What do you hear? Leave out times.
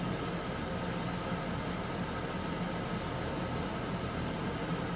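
Beef fat pieces boiling in water in a wok, an even bubbling hiss under a steady mechanical hum that does not change.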